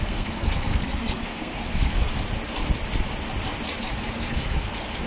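Wind-like noise on the microphone: a low, uneven rumble with no clear pitch.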